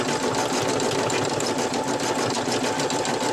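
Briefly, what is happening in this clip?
Brother NV2600 embroidery machine stitching at speed, a fast even rattle of needle strokes.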